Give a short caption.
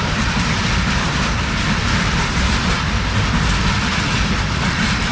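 Freight train passing at close range: a steady, loud rumble of wagon wheels, with clicks as they run over the rail joints.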